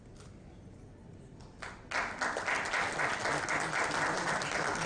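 Audience applause that starts suddenly about two seconds in and keeps going, a dense patter of many hands clapping; before it the room is quiet.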